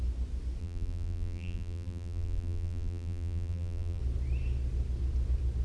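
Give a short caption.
A steady low rumble with no breaks.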